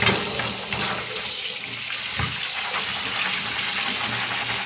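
Kitchen tap running in a steady stream onto green peas in a plastic colander in a stainless steel sink, with a few light knocks as a hand stirs the peas.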